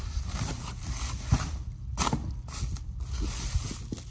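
Bubble wrap and foam packing being handled and pulled open inside a cardboard box: irregular crinkling and sharp crackles, a few louder snaps about midway, over a low steady rumble.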